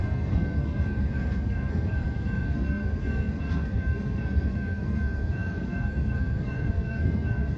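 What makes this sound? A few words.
freight train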